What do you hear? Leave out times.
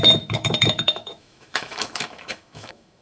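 A wooden spoon clinking and scraping against a small glass jar as thick rice koji paste is pushed in from a bag.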